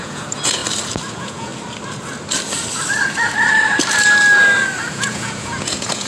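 A rooster crows once, one long call from about two and a half seconds in that lasts around two seconds and is the loudest sound here. Under it a hoe scrapes and chops dry soil, with a couple of sharp clicks of the blade near the start.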